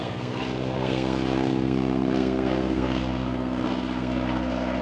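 Propeller-driven vintage biplane flying low overhead, its engine drone swelling to its loudest about two seconds in and then easing off as it passes.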